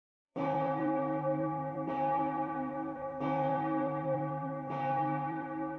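A large bell tolling slowly. After a short silence it is struck five times, about one and a half seconds apart, each stroke ringing on into the next.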